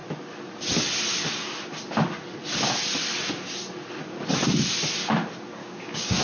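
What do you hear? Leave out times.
Feet gliding back and forth across a plastic slide board.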